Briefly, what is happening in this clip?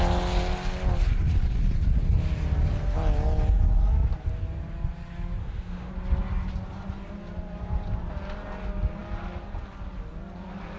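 1400cc-class rallycross car engines revving hard, the pitch climbing and dropping again and again with gear changes.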